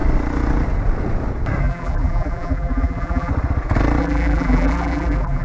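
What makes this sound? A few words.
motorcycle engine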